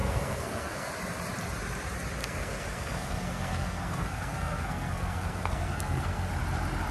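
Wind rushing over the microphone of a moving camera, over a steady low rumble from the vehicle it rides on.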